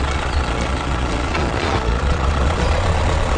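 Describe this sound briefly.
Steady tractor engine rumble for a miniature DIY tractor, with a faint high motor whine over it.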